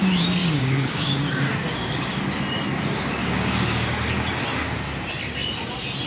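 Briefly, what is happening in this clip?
Small birds chirping and calling over a steady outdoor background hiss.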